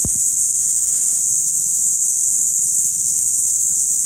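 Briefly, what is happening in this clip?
Steady, high-pitched drone of an insect chorus.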